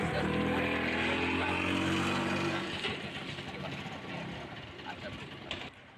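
A motor vehicle passing close by: engine and tyre noise swell to a peak about a second in, then fade away over the next few seconds.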